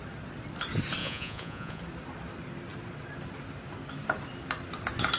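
A metal spoon clicking and scraping against a glass chopper bowl as minced pork is scooped out: a few light clicks about half a second in, then a quicker run of sharper clicks near the end.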